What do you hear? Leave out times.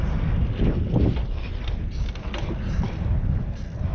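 Wind buffeting the microphone of a camera on a bicycle being ridden fast, with a steady low rumble and frequent knocks and rattles from the bike running over the road surface.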